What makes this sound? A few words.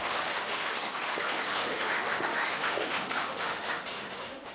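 applause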